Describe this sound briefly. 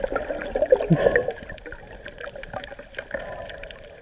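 Muffled underwater water sound heard through a submerged camera, with gurgling and sloshing from a snorkeler swimming over a reef.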